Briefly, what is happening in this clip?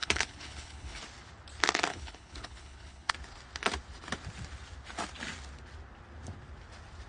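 Bubble wrap crinkling and crackling in about eight sharp, separate crunches, one of them longer, as it is handled and pulled away from a wrapped flat-screen TV. A low steady rumble runs underneath.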